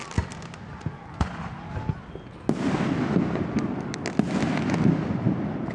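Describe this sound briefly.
Fireworks display: a dense, continuous barrage of rapid crackling shots with a few sharper bangs.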